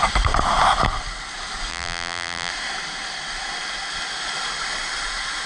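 Surf washing and breaking over a rocky shoreline. A brief cluster of sharp knocks and clatter about half a second in is the loudest part, then the wash runs on steadily.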